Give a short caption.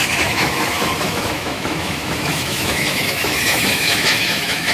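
Bulleid Battle of Britain class Pacific No. 34072 '257 Squadron', a three-cylinder steam locomotive, working a train away with a regular chuffing exhaust beat that quickens and grows louder as it nears.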